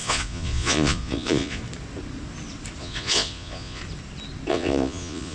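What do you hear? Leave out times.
Clicks and clunks of a Renault Master van's bonnet being unlatched and lifted open.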